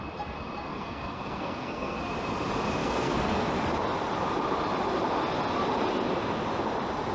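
BLS electric multiple-unit train passing close by on a curve, its rolling wheel and track noise swelling as it approaches and goes by. A thin high whine fades out about three seconds in as the rolling noise grows loudest.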